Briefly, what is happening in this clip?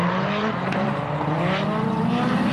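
Two drift cars sliding in tandem, their engines revving up and down over and over as they hold the slides, with tyre squeal throughout.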